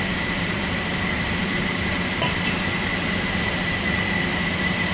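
Steady machine hum with a thin high whine running under it, and two light clicks about two and a half seconds in.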